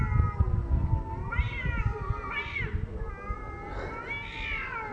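Cats caterwauling in a face-off: long, drawn-out yowls that rise and fall in pitch, about four in a row, the last and longest near the end.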